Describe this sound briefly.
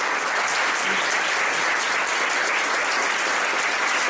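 Audience applauding steadily.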